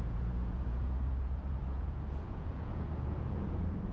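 A motor vehicle running: a steady low rumble with a low engine hum, without change or sudden events.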